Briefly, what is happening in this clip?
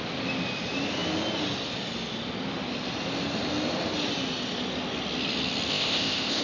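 A steady engine drone over road noise.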